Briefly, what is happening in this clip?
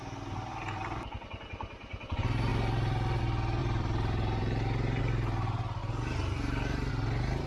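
Motorcycle engine running under load as the bike climbs a very steep road, its note dropping away briefly a few times.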